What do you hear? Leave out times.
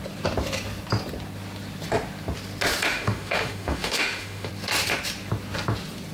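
Kitchen knife knocking on a wooden chopping board as an apple is cut, with pieces dropped into a plastic blender cup.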